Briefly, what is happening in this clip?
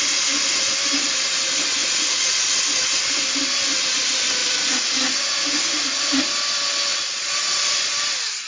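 Angle grinder with an abrasive disc grinding a steel bayonet blade, running steadily with a constant whine.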